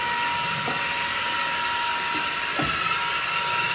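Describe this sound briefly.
Teqqo Powerstick Plus cordless stick vacuum running steadily, a whine over the rush of suction, as its powered floor head is pushed along a hard floor.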